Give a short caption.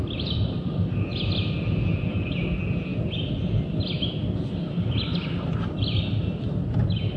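A bird calling over and over.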